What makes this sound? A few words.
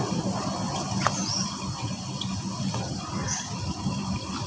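background rumble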